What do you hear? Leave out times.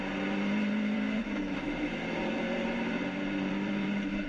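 BMW 2002 race car's four-cylinder engine heard from inside the cabin, its pitch climbing under acceleration and dropping sharply at each gear change, with deeper dips where it slows for corners. It is being short-shifted to spare an overheating engine.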